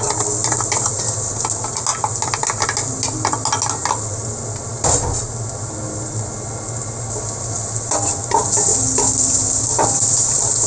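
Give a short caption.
Minced garlic sizzling in hot annatto oil in a stainless steel pot, the sizzle starting as the garlic goes in and holding steady while it sautés. Over it, a wooden spatula clicks and scrapes against the pan as it stirs.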